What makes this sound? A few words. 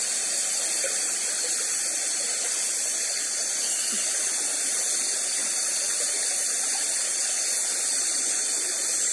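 insects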